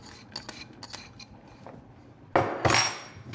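Light taps and scraping as chopped onion and garlic go from a bowl into a pot. Then, near the end, a sharp clink and about a second of clattering as a glass jar of black beans is handled at the stove.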